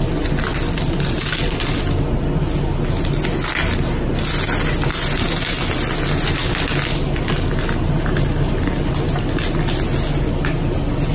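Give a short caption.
Bare hands squeezing and crumbling dry, powdery blocks: soft, continuous crunching and crackling with a few sharper cracks, over a steady low hum.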